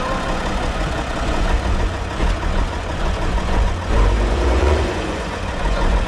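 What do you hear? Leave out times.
Praga V3S six-wheel trial truck's diesel engine running under load as the truck crawls over rough dirt, its revs rising and falling several times.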